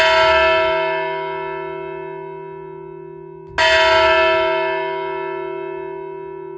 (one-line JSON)
{"title": "Rue de l'Église, Rumegies, France - Rumegies (Nord) - église", "date": "2021-04-29 10:30:00", "description": "Rumegies (Nord)\néglise - tintement automatisé", "latitude": "50.49", "longitude": "3.35", "altitude": "29", "timezone": "Europe/Paris"}